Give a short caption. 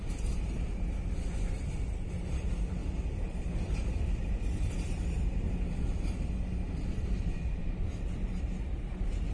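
Container freight train passing close by at speed: a loud, steady rumble of steel wheels on rail, with a frequent clatter of wheels over rail joints.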